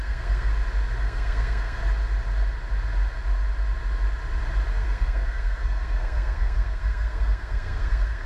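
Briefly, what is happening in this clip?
Tracked Small Unit Support Vehicle (SUSV) travelling steadily along a road: a loud, even engine and track rumble with a faint higher whine above it, unchanging throughout.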